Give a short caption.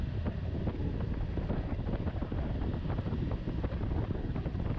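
Steady wind buffeting on the microphone of a motorcycle cruising at road speed, over a low, even drone from the engine and tyres.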